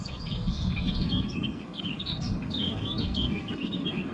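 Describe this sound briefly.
Heron chicks in the nest chattering.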